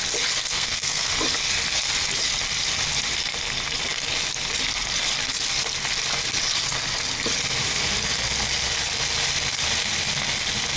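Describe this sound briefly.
Diced potatoes dropping into hot oil in a frying pan and sizzling steadily.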